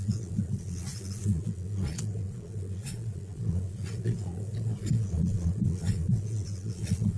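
Whiteboard marker writing on the board: irregular soft taps and strokes with low knocks, coming a little faster and louder in the second half.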